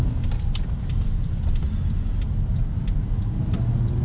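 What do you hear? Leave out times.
Mercedes-Benz car heard from inside the cabin while driving: a steady low engine and road rumble.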